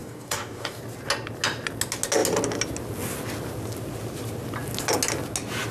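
Ratcheting torque wrench clicking as it tightens a brake caliper bracket bolt to 130 ft-lb, in quick runs of sharp pawl clicks about one and a half seconds in and again about four and a half seconds in.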